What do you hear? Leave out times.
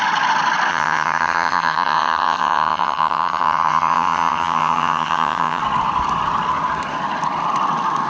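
A model railway train running on its track, heard through a camera riding on the train: a steady motor whine with the wheels rattling on the rails.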